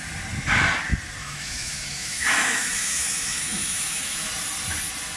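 Steam hissing from a New Zealand Railways Ab-class steam locomotive as it reverses slowly, with two louder puffs of steam about a second and a half apart and a single sharp knock about half a second in.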